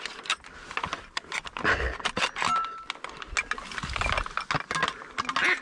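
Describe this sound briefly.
Ducks quacking in quick runs of short, repeated calls, with a few sharp clicks and knocks in between.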